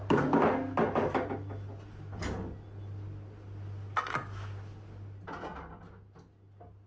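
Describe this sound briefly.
Pots, dishes and utensils being handled, with several separate bouts of knocks and clinks, over a steady low hum.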